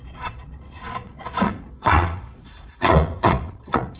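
A loose patterned floor tile being pushed and slid into the fireplace hearth recess, scraping against the hearth and the edge of the floorboards, then several sharp knocks as it is settled into place, the loudest about two seconds in.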